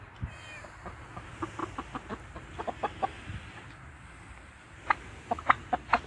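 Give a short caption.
Chickens clucking softly: short, scattered clucks that come in small runs.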